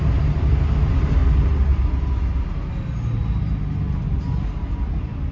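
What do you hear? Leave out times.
Interior sound of a Volvo B8RLE single-deck bus under way: the rear-mounted six-cylinder diesel engine running with road and drivetrain noise.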